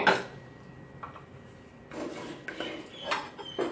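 A spatula scraping and tapping against a coated wok, pushing pork cracklings around in hot pork lard. It comes in a few short strokes: one about a quarter-second in, then several in the last two seconds.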